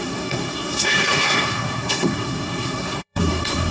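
Light knocks and rustling of a wooden spoon tossing salad in a wooden mortar, with a short pitched horn-like toot about a second in that is the loudest sound. The sound breaks off abruptly near the end, and a low hum follows.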